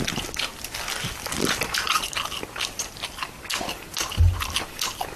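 Close-miked eating of a yellow croaker's head: picking, crunching and chewing, with sharp crackling clicks that come thicker in the second half. A brief low thump about four seconds in.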